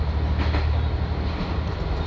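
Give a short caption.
Isumi 350 diesel railcar running along the line: a steady low diesel engine hum with sharp clicks from the wheels over rail joints.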